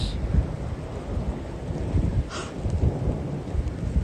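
Thundersnow: thunder rumbling low and long during a snowstorm.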